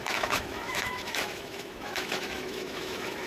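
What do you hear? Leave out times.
Scattered sharp clicks and taps, about eight of them, from a small blade working through the packing tape and cardboard of a large box.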